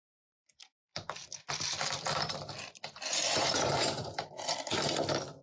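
Small plastic building bricks poured from a bag onto a hard tabletop, clattering in about three bursts of rattling clicks before they settle.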